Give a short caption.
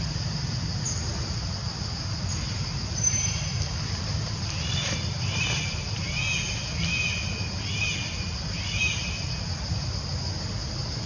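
Forest ambience: a steady high insect drone, with several bursts of quick repeated chirping calls and a few sharp clicks, over a low rumble.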